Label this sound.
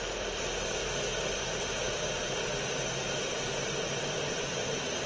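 hiss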